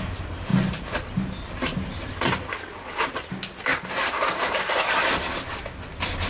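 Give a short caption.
Car door's grey insulating membrane being peeled off the inner door panel: irregular crinkling and tearing, broken by scattered sharp clicks and taps.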